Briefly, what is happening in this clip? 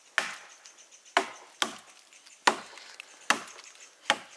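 Repeated chopping strokes of a blade into wood.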